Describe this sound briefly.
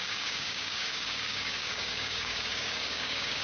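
Fermented fish pieces deep-frying in a wok of hot oil: a steady crackling sizzle of bubbling oil.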